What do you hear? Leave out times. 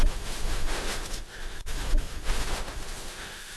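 A hooked bass splashing and thrashing at the water's surface beside a boat, in irregular noisy surges, over a steady low rumble.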